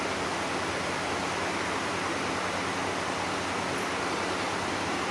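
Steady, even room noise of a large hall, a constant hiss with a faint low hum underneath and no distinct events.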